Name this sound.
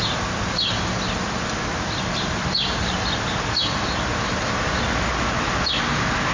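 bird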